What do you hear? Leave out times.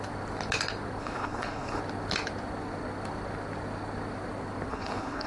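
Handling noise from an action camera being set down and settled on a table, picked up close by its own microphone: a quick run of small clicks.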